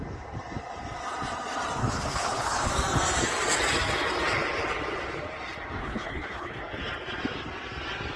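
AirWorld BAE Hawk radio-controlled model jet flying past with its engine whining: the pitch bends as it passes, loudest about three and a half seconds in, then fading away. Wind buffets the microphone underneath.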